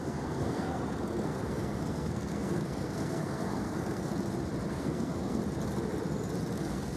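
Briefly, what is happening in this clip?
V8 engines of a pack of BriSCA F1 stock cars racing round a shale oval, a dense, continuous drone of many engines at once with surges as cars pass close by.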